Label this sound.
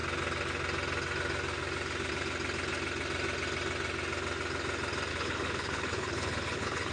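tractor engine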